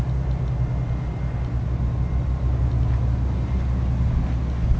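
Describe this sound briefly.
A steady low hum with a deeper rumble beneath it.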